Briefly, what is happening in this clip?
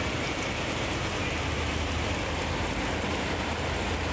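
Heavy rain pouring onto wet pavement, a loud steady hiss.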